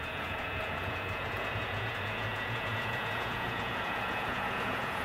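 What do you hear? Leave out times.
HO-scale Proto 2000 GP20 model locomotive running on the track: a faint, steady whir of its electric motor and wheels, with a thin high whine. It grows gradually louder as the throttle is turned up toward almost full speed.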